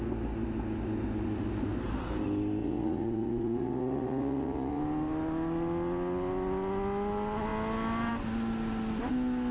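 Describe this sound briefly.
Kawasaki Z900's inline-four through an SC Project aftermarket exhaust, heard from the rider's seat. The revs fall as the bike slows.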